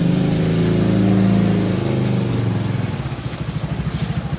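A motor vehicle's engine revs up for about two seconds and eases back down, then runs on with an even, low pulsing beat.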